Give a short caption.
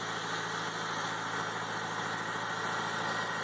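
Tractor engine and the fan heads of a tractor-drawn multi-fan orchard air-blast sprayer running steadily while spraying, a steady hum with a high whine.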